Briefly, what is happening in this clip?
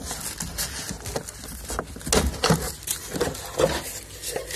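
Hands handling an iRobot Roomba e5 robot vacuum: scattered clicks and knocks of its plastic parts.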